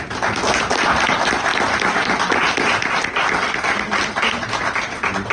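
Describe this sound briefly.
Audience applauding: dense clapping that starts at once.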